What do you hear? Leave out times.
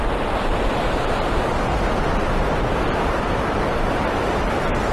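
A steady, rushing mix of breaking surf and wind buffeting the microphone.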